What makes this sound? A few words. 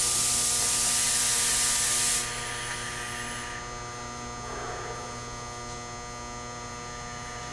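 spray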